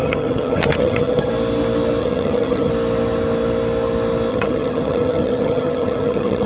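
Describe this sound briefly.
A steady mechanical hum with fixed tones.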